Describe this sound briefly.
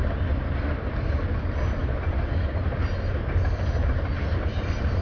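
Canadian Pacific Holiday Train's freight cars rolling past on the rails: a loud, steady rumble with no breaks.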